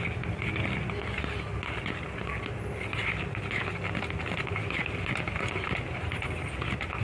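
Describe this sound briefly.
Plastic spatula stirring and scraping a thick glue and food-colouring mixture in a plastic cup.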